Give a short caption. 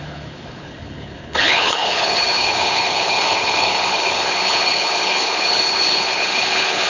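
Bosch EasyAquatak 110 electric pressure washer.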